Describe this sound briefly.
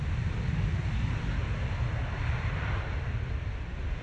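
Boeing 737-800's CFM56-7B24 turbofans at takeoff thrust during the takeoff roll and climb-out.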